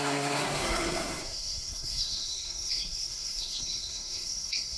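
Motorboat engine running with the rush of water along the hull, cut off abruptly about one and a half seconds in. Then rainforest ambience: steady high-pitched insect trilling with a few short bird chirps, two close together near the end.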